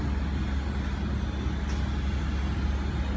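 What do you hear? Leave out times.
Steady low background rumble with a constant hum, and a few faint clicks from a hex key turning a screw inside the metal crimping head.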